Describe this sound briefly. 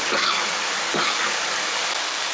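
Steady rain falling and pattering on leaves and paving.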